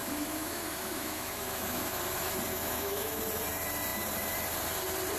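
Gravity-feed airbrush hissing steadily with compressed air as it sprays black paint.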